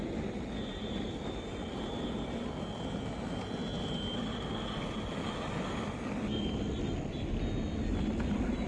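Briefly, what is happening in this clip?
Battery-powered plastic toy trains running on plastic track: the steady noise of their small motors and wheels going round the circuit.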